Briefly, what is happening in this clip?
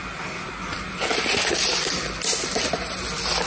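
Food packaging handled by hand.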